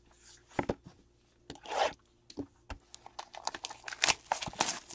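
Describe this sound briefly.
Trading-card pack wrapper being torn open and crinkled by hand, in irregular crackling bursts mixed with sharp clicks and taps as cards and plastic card holders are handled.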